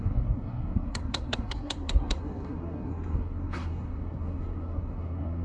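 A quick run of about seven sharp mouth clicks, roughly five a second, made to call a cat, followed a couple of seconds later by one short hissing kiss-like sound. Under them runs a steady low mechanical hum.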